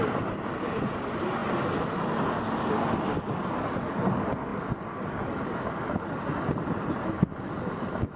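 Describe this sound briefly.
Steady road and engine noise of a moving car, with indistinct voices underneath.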